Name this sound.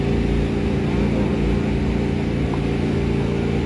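hum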